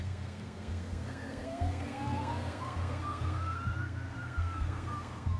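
Ambulance siren wailing: one slow rise in pitch over about three seconds, then a slower fall, over a steady low rumble.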